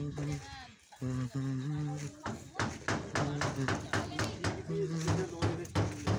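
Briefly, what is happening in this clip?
People's voices without clear words: a few drawn-out, steady-pitched calls.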